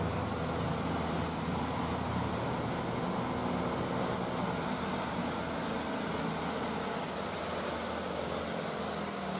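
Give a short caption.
Diesel engines of loaded light dump trucks and other traffic running up a steep grade, with steady engine and road noise.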